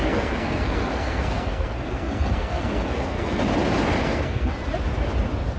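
Small waves breaking and washing up a sandy beach, with wind rumbling on the microphone; the surf swells louder for about a second near the middle.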